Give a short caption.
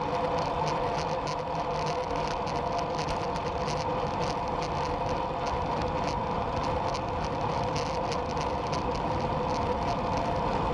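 Steady rush of wind over a camera mounted on a moving road bicycle, mixed with the hum and fine crackle of the tyres rolling on coarse asphalt.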